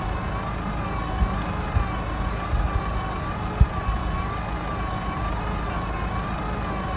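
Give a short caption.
Stuck pickup truck's engine held at high revs under load while it is pulled out of deep snow.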